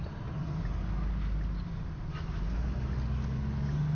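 Motorhome engine and road noise heard from inside the cab while driving, a steady low rumble that grows louder about half a second in as the vehicle pulls ahead.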